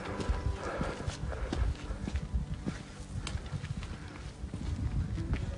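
Footsteps on bare rock ledges, with irregular sharp clicks of trekking-pole tips tapping the stone and soft scuffs and thuds between them.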